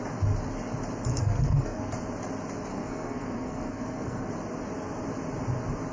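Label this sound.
computer keyboard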